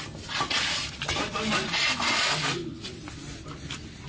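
Badminton rally: sharp racket strikes on the shuttlecock, with shoes scraping and scuffing on the gritty dirt court between them. The loudest scuff comes about two seconds in.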